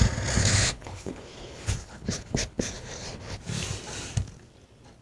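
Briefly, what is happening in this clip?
A pen or pencil scratching over paper while drawing.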